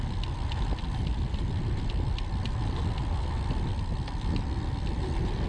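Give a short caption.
Wind rushing over the camera microphone on a road bike descending a steep mountain road at speed: a steady, loud, low rush with faint ticking over it.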